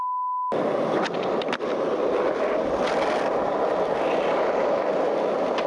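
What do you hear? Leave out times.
Skateboard wheels rolling fast on rough asphalt: a loud, steady rumble with scattered sharp clicks.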